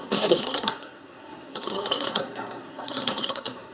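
Briggs & Stratton ball-type recoil starter clutch being turned by hand: three short bursts of rapid clicking as its loose steel balls rattle and jump over the hardened cam face while the hub freewheels. It is the freewheeling ratchet noise that the balls make when the starter cord returns; centrifugal force silences it once the engine runs.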